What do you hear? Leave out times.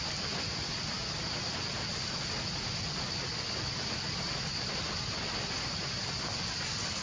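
Steady high-pitched drone of insects chirring in the trees, over a faint outdoor hiss, with a few faint ticks.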